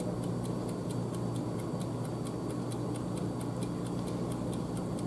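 Steady, rapid, even ticking, about four or five ticks a second, over a faint low hum.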